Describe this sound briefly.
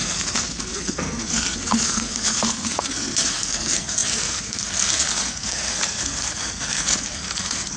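Dry leaf litter crackling in many short clicks as long-tailed macaques shift and move about in it, over a steady high hiss, with birds calling faintly in the background.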